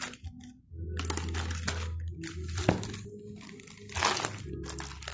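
Plastic courier mailer bag crinkling and rustling in irregular bursts as it is handled and peeled open, with a louder rustle about four seconds in.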